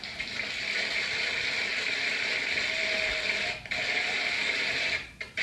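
Studio audience applauding, heard through a television's speaker: steady clapping, with two brief dips about three and a half and five seconds in.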